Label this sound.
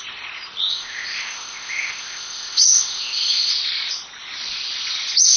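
bird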